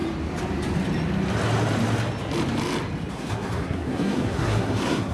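Workshop din of several industrial sewing machines stitching heavy leather: motors humming as they speed up and slow down, with many short mechanical clicks.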